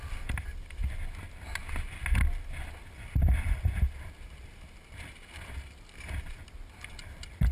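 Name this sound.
airsoft gun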